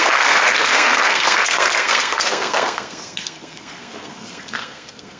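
Audience applauding, dying away about two and a half seconds in to a low background with a few faint clicks.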